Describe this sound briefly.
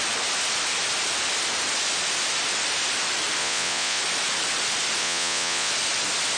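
Loud, steady rush of wind and road noise hitting a phone microphone moving at highway speed, with no engine note standing out.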